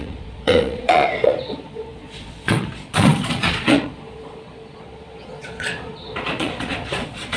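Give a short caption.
Irregular plastic clicks, knocks and rustles of a paint sprayer's plastic paint container and its cap being handled.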